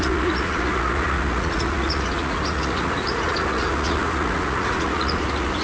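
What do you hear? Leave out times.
Outdoor ambience: a steady low rumble with many short, high chirps of small birds scattered throughout.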